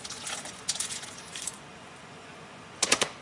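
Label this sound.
draining water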